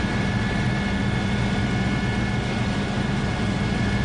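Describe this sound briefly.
Helicopter in flight, heard inside the cabin: a steady low drone from the rotor and engine with a constant high-pitched whine over it.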